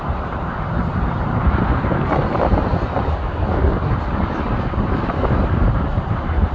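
Business jet climbing away after takeoff: a steady, low jet-engine rumble, with wind buffeting the microphone.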